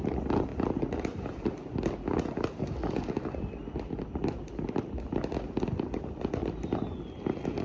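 Many fireworks and firecrackers going off at once across a city: a dense, continuous stream of pops and bangs with no break.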